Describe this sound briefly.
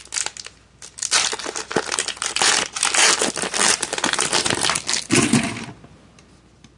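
A Pokémon booster pack's foil wrapper crinkling and tearing as it is opened by hand. Light crinkles come first.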